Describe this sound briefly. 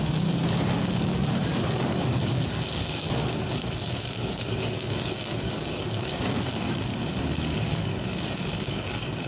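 MIG welding arc from a Sasuke 200 Pro mini MIG welder laying a continuous bead on thin-walled steel box tubing. It gives a steady sizzle with fine crackles all through.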